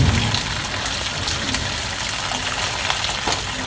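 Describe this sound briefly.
Tap water running in a steady stream and splashing into a water-filled stainless steel basin.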